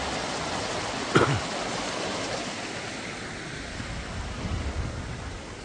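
Shallow mountain stream rushing over rocks, a steady rush that grows fainter toward the end, with one brief sharp thump about one and a half seconds in.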